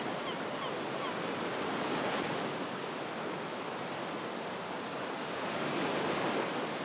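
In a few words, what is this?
ambient noise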